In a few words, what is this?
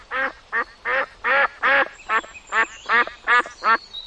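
duck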